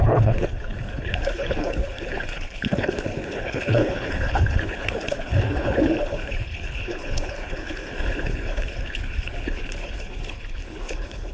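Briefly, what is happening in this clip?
Muffled water sloshing and gurgling heard underwater through the camera's housing.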